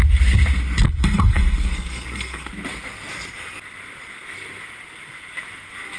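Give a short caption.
Ice hockey play heard from inside the goal: skate blades scraping and carving the ice, with sharp knocks and low thumps from sticks, puck and the goalie's pads around the net.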